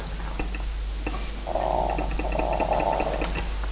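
Pan-tilt motor of an IP camera whirring as the camera turns, in two runs of under a second each with a short break between, amid faint clicks.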